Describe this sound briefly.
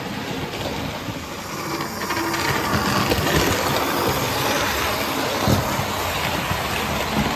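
OO gauge Hornby model train running round the track: a steady clatter and rattle of the wheels over the rail joints, with the hum of the small motor.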